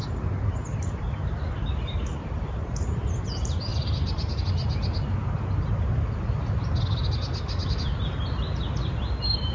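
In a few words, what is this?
birds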